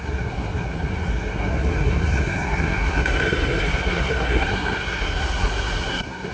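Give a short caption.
Canada Line SkyTrain train pulling into the station, a heavy rumble of wheels on rail.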